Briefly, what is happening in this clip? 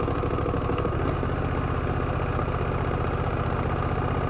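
Honda Rebel 1100 motorcycle's parallel-twin engine running steadily.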